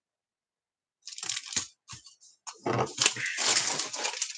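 Plastic model-kit sprues clattering and rustling as they are handled and set down, in a short burst and then a longer stretch of rattling.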